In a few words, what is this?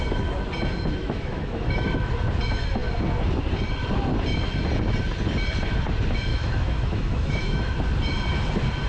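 steam train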